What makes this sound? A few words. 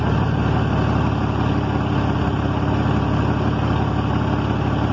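car engine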